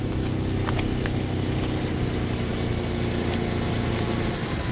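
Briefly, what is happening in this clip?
A vehicle engine running steadily, with a few sharp clicks and rattles over it.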